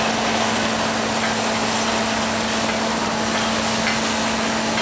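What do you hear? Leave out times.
Diesel engine of a truck-mounted mobile crane running steadily with a constant hum.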